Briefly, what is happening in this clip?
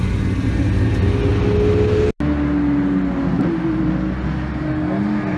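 Racing car engines in a run of short trackside clips.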